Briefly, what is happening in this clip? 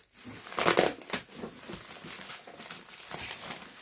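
Plastic bubble wrap crinkling and rustling as it is pulled and unwrapped from a boxed lamp, in irregular bursts of crackles.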